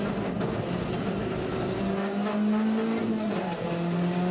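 Rally car engine heard from inside the cabin, pulling hard at high revs. Its pitch climbs about two seconds in, dips briefly near three and a half seconds, then holds steady.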